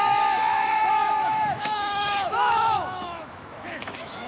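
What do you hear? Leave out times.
Overlapping shouts and calls from football players and sideline spectators, with several long, drawn-out calls, as the offence lines up and runs a play.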